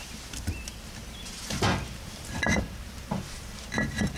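Split firewood being put into a concrete-block smoker firebox, knocking against the blocks and the other wood: four sharp clunks, the last two close together near the end.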